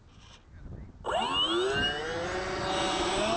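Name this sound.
ducted fan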